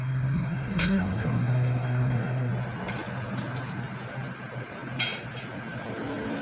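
Tableware clinking while eating by hand: a sharp clink about half a second in and a louder one past the middle, with a few fainter ticks, over a steady low hum.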